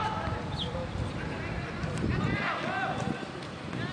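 Footballers shouting short calls to one another across the pitch during play, the loudest calls coming a little past halfway, over a constant low outdoor rumble.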